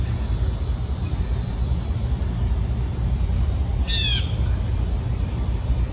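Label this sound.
bird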